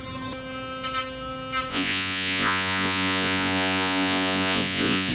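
Electric toothbrush buzzing steadily, with a brief break about half a second in. It stops about one and a half seconds in, and a tap runs water into a bathroom sink, with a few splashes.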